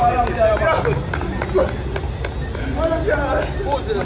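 Men's voices calling out across a football pitch during play, with a few short sharp taps scattered through.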